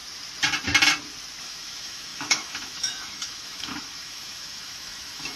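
Fried potatoes sizzling steadily in oil in a kadai while a spatula scrapes and clatters against the pan, lifting them out; the loudest clatter comes about half a second in, with three lighter knocks after it.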